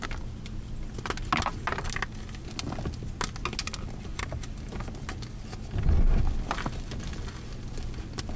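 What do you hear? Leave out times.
A heart made from BSN gym chalk and water being crushed, crunching and crumbling with a running crackle of small breaks.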